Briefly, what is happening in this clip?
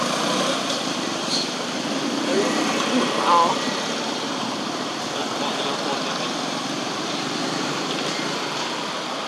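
Road traffic going by.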